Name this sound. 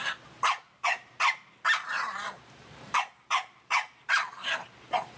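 dog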